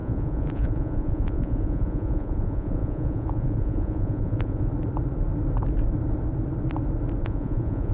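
Road noise inside a moving car's cabin: a steady low rumble of engine and tyres on asphalt, with a few light clicks here and there.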